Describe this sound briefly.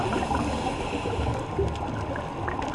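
Scuba diver breathing through a regulator, heard underwater through the camera housing.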